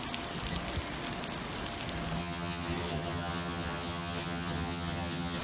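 Steady rain falling on a swimming pool, a dense even patter of drops.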